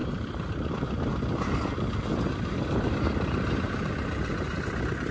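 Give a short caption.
A light truck's engine running as the truck moves slowly at low speed.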